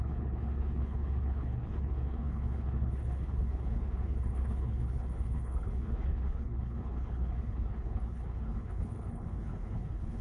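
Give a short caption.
A car driving at steady speed on a country road, heard from inside the cabin: an even, low rumble of engine and tyre noise.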